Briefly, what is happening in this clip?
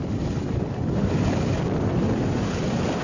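Wind buffeting the microphone over the rush of choppy sea and breaking waves.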